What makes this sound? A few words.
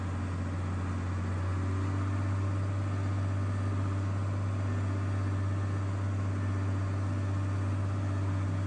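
tractor engine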